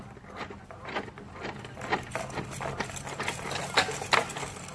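Irregular sharp clicks and knocks, roughly two or three a second, with two louder ones about four seconds in, over a faint steady low hum.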